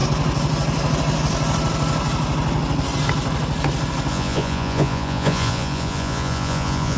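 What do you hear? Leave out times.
Homemade bandsaw sawmill running, its drive engine giving a steady drone.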